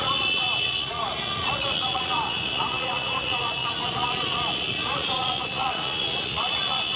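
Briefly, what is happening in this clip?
Many motorcycle engines running and revving together as a dense mass, mixed with crowd voices shouting.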